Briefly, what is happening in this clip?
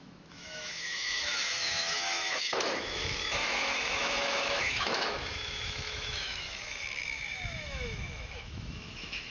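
Metalworking in a workshop: power tools grinding steel in several stretches.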